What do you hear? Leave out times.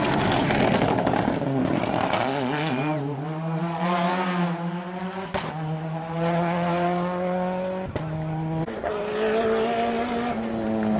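A rally car's engine revving hard up a hillclimb, its pitch climbing and dropping back in steps as it shifts up through the gears on the approach.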